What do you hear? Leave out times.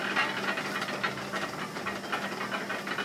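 Sugarcane juice mill (moenda) running, its iron gears and rollers clattering and rattling as stalks of cane are crushed. The clatter swells in three louder stretches.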